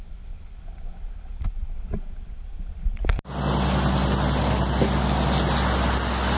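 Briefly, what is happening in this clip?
A muffled low rumble with a few faint clicks.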